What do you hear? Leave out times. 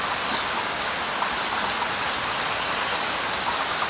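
Steady rain falling, an even hiss with no let-up. A few short high bird chirps break through it now and then.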